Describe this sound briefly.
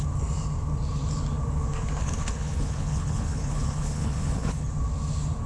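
A 2004 GMC Savana 3500's 6.0-litre V8 idles steadily.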